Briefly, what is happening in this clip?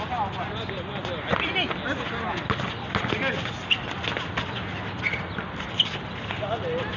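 A basketball bouncing on a hard outdoor court: scattered sharp thuds at irregular intervals, several in quick succession at times, with players' voices calling in the background.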